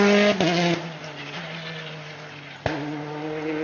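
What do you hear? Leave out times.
Rally car engine at high revs, accelerating hard with gear changes as it climbs through hairpin bends.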